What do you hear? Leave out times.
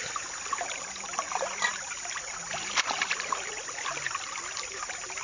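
Steady rush of a shallow stream, with short splashes and sloshing now and then as a large gutted catfish is washed by hand in the water.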